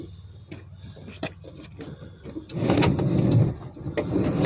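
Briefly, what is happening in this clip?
Handling noise of a phone held in the hands: irregular rustling, clicks and knocks.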